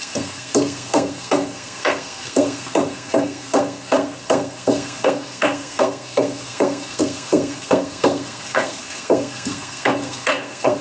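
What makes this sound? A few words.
knocking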